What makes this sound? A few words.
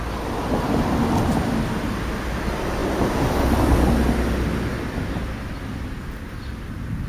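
car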